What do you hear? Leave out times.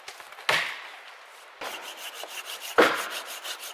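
An axe chopping into a felled beech trunk.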